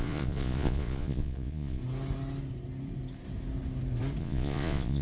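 Modified Power Wheels ride-on vehicles racing, their motors running steadily with a couple of short rises in pitch.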